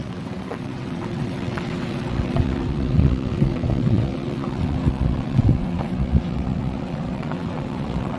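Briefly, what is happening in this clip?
Car driving on a rough dirt road: a steady engine and road drone with wind buffeting the microphone.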